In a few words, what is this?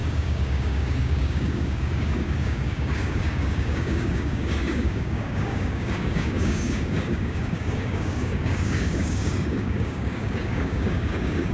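freight train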